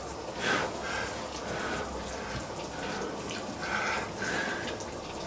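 Stew simmering in a kettle, bubbling with faint, irregular little pops.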